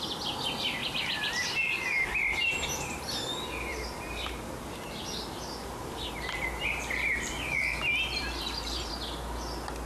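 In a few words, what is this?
bird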